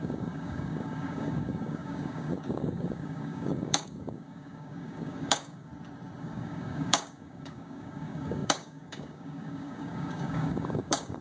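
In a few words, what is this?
hammer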